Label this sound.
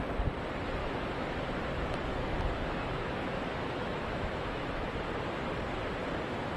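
ocean surf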